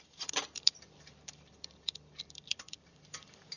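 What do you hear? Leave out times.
Irregular metallic clicks, clinks and small knocks of Jekill & Hyde exhaust header pipes and hand tools as the headers are fitted to a Harley-Davidson V-twin's cylinder heads.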